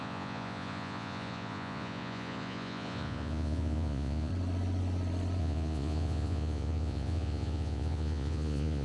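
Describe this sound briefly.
John Deere 8400's six-cylinder diesel on an open straight-pipe exhaust, running steadily under load while pulling a five-furrow plough.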